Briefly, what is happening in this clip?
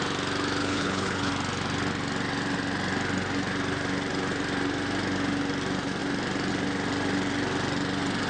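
Honda HRR216 walk-behind lawnmower's single-cylinder four-stroke engine running steadily at a constant speed while cutting grass.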